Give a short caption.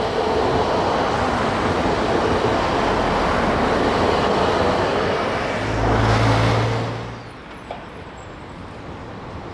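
City trams running past on street track.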